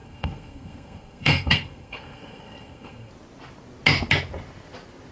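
Click-type torque wrench on a crankshaft pulley bolt, giving two sharp double clicks about one and a half seconds in and again about four seconds in: the wrench releasing as the bolt reaches the set 100 Nm.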